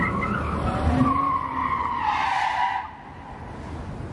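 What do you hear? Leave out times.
Vehicle engine running with a low hum.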